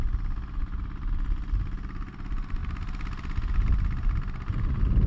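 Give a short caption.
Single-cylinder diesel engine of a two-wheel walking tractor running under load, pulling a trailer loaded with rice sacks through a soft paddy.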